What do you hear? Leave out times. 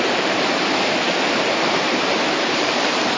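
Hebden Water in spate after rain: fast white water rushing, a loud, steady, even noise.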